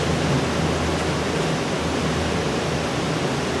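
Steady hiss with a low, even hum underneath: room tone of a lecture room.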